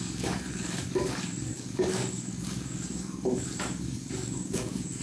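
Wooden spatula stirring grated carrot in a nonstick pan: faint scraping with a few soft knocks of the spatula against the pan, over a low steady hum.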